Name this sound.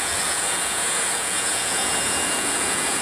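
electric locomotive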